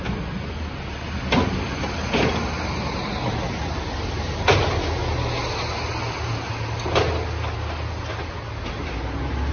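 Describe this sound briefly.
Peterbilt 320 natural-gas garbage truck with an Amrep automated side-loader running at low speed, its engine humming steadily, with several sharp knocks.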